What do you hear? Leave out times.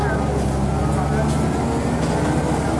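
Interior sound of a Wright Solar single-deck bus pulling away from a stop: the diesel engine drones under load while a rising whine climbs as the bus gathers speed.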